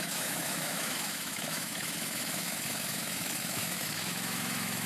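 Freshly rebuilt three-wheeled ATC's engine running while the machine is bogged in deep mud and water, with a steady rushing noise along with it. About four seconds in, the engine settles into a steady low note.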